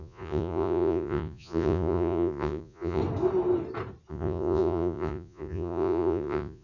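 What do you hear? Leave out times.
Samsung front-loading washing machine mid-wash.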